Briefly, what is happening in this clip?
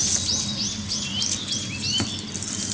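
Small birds chirping on and off in short repeated calls, over the light crackle and rustle of dry natural-material model tree branches being torn apart and handled on newspaper.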